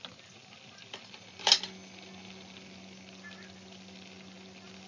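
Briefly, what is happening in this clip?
Sweet and sour sauce bubbling and sizzling at a simmer in a frying pan.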